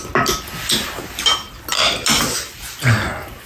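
Spoons and chopsticks clicking and scraping against ceramic bowls during a meal, in irregular clinks a few per second, with some mouth sounds of eating in between.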